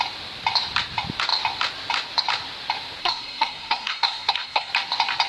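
Wind-driven noise-making windmill bird scarer clacking, with sharp knocks about three times a second.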